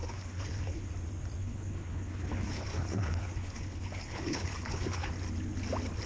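Outdoor river ambience: a steady rush of flowing water over a low, steady hum, with a few faint brief blips about two and a half and four seconds in.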